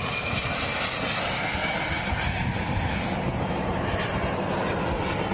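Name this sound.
jet aircraft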